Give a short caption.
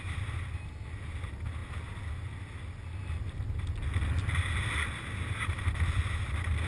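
Wind rushing over a GoPro Hero2's microphone in paraglider flight.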